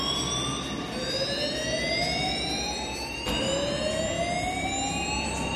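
Building fire alarm sounding a slow rising whoop: each sweep climbs steadily in pitch for several seconds, and a fresh sweep starts from the bottom about halfway through. A steady low hum runs underneath.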